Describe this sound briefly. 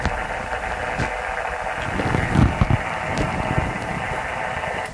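Steady static hiss from the receiver speaker of a Yaesu HF transceiver tuned to the 40-metre sideband band.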